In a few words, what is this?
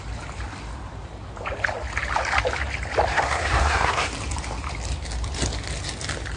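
dripping water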